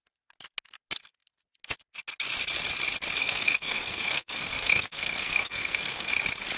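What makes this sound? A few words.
hand saw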